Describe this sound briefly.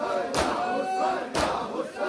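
A crowd of men chanting a Muharram nauha lament together.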